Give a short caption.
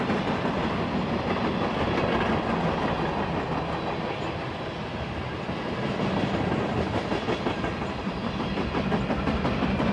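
Railroad cars of a passing train rolling by, wheels clicking over the rail joints in a steady rhythm, the sound swelling and easing as the cars go past.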